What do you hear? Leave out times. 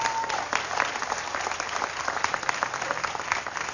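Audience applauding.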